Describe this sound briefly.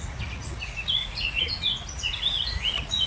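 Small songbirds singing in the trees.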